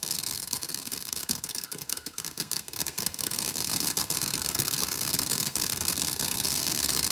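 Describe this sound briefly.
Ground fountain firework spraying sparks: a loud, steady hiss packed with rapid crackling.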